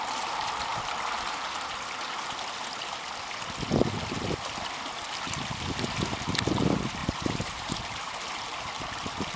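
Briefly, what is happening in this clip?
Small shallow creek flowing: a steady rushing babble of water.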